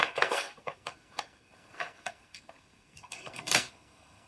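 Plastic 8-track cartridge clattering in the hands and being pushed into the Hitachi TRQ-134D deck's slot: a run of clicks and knocks, with the loudest clunk near the end as the cartridge seats.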